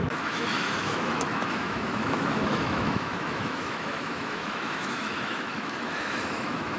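Steady motorway traffic noise, a continuous rushing hum of vehicles that swells over the first three seconds and then eases slightly.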